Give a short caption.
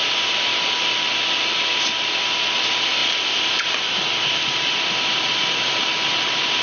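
Shop vacuum working as a coal-forge blower, running steadily and forcing air into the fire.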